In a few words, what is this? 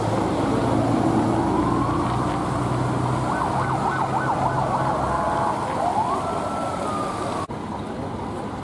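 siren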